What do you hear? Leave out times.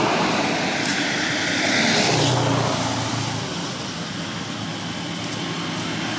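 Road traffic passing by, one vehicle after another.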